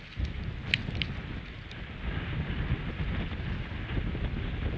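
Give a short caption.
Steady low wind rumble on a nest-camera microphone.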